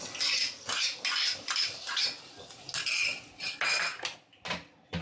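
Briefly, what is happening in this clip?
A spoon scrapes and clinks chopped garlic from a small bowl into a non-stick wok of olive oil.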